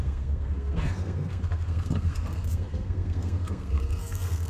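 A spinning reel being cranked in against a hooked fish, with light scattered clicks and rattles over a steady low rumble.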